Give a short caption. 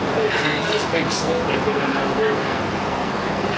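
About eight sharp taps and knocks scattered through the stretch, from a hammer striking a VW 1600 engine case to break the seal between its halves, over a steady background hum.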